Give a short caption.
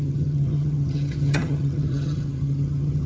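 Hand cross-stitching on cloth stretched in a scroll frame.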